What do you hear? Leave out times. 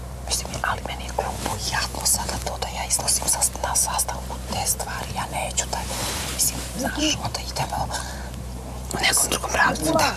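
A hushed, whispered conversation between two women, over a steady low hum.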